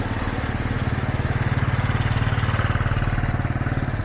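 Small motorcycle engine running at low revs close by, a rapid even putter that swells a little in the middle.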